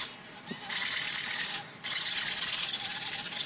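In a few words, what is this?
metal file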